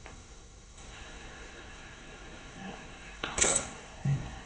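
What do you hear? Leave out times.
Knife blade clicking against the rim of a rectangular metal baking pan while trimming off excess dough.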